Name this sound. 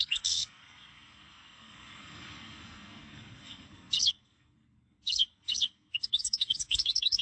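goldfinch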